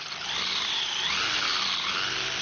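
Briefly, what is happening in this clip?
Brushless 2852 motor (2650 KV) and gear drivetrain of a RLAARLO AM-D12 1/12 RC desert truck, wheels spinning free in the air, whining up and down with the throttle.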